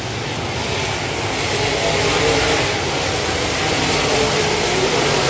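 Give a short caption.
A field of open-wheel dirt modified race cars running laps, their V8 engines blending into a loud, steady drone.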